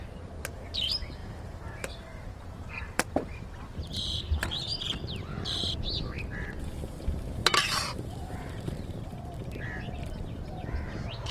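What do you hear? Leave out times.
Small birds chirping in short high calls.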